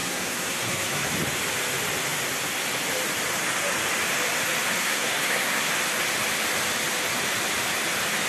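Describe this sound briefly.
Mountain waterfall: a steady, loud rush of falling water.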